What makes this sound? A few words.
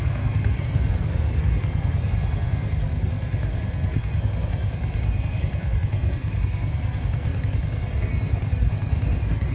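freight train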